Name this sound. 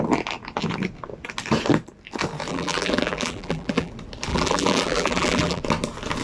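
wrapping paper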